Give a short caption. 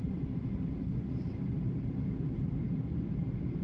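Boeing 737-800 cabin noise heard from a window seat on approach: a steady, loud roar of engines and airflow with a deep rumble and a faint steady whine.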